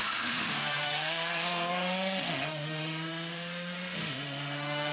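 Ford Sierra Cosworth rally car's turbocharged four-cylinder engine under hard acceleration. The pitch climbs steadily, drops sharply at an upshift about two and a half seconds in, and again at a second upshift about four seconds in.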